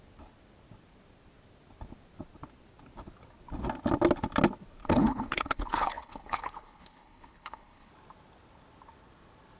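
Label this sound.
water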